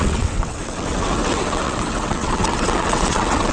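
Wind rushing over an action camera's microphone as a mountain bike rolls fast down a dry dirt trail. Tyre noise on loose dirt runs underneath, with a few sharp clicks and rattles from the bike.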